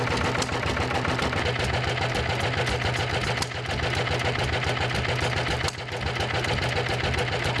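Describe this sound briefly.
Old stationary engine running steadily with a fast, even beat, its exposed valve gear clicking now and then.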